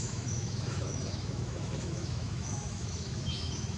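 Birds chirping in short, high-pitched notes over a steady low outdoor rumble.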